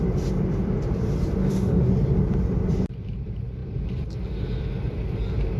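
Steady low engine and road rumble inside the cabin of a Maruti Suzuki Wagon R with its 1-litre K10 engine, cruising. The sound changes abruptly about three seconds in and then carries on as a similar steady rumble.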